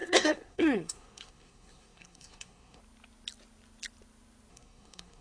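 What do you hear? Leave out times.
Close-up eating sounds.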